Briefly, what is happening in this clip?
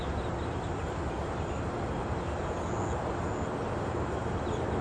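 Steady outdoor background noise, a low rumble and hiss, with a faint high insect drone and a few faint, short bird chirps scattered through it.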